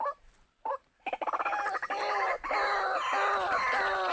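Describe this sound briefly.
White-breasted waterhens calling.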